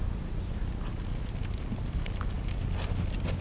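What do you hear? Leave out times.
A ridden horse moving over a sand arena.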